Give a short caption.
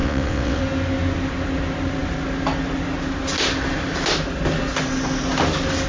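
Steady low hum inside an elevator cab.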